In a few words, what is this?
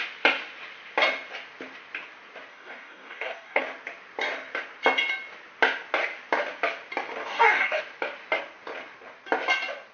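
pot stirring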